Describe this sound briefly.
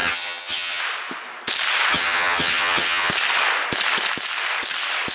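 Remington 597 semi-automatic .22 Long Rifle rifle fired as fast as the trigger can be pulled to empty a magazine.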